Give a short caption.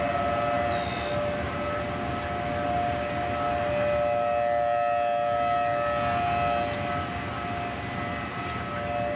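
Outdoor tornado warning sirens sounding: several steady held tones together, swelling and easing slowly in loudness, over a low rushing noise.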